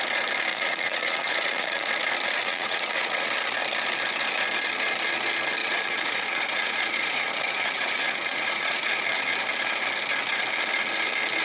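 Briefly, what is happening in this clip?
Small Hog Stirling hot-air engine running steadily and belt-driving a tin toy carousel: an even, rapid mechanical ticking and whirring.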